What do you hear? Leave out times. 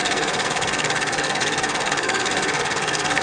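Cine film projector running.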